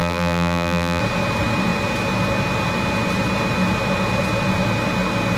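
Steady background hiss with a low hum and a faint, steady high-pitched whine, without distinct events.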